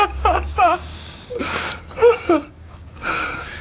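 Men laughing in a high-pitched, wheezing way: short squealing bursts that fall in pitch, broken by breathy gasps for air.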